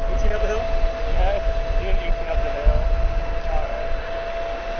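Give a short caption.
Wind buffeting the microphone of a moving ride camera, over a steady high whine from an electric scooter's motor at full throttle.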